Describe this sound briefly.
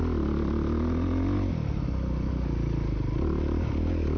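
Off-road dirt bike engine revving hard, its pitch climbing and dropping again and again as it accelerates and shifts gear.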